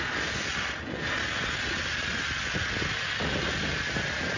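Pressure-washer foam lance spraying snow foam onto a heavy, mud-caked excavator arm: a steady hiss with a short break about a second in.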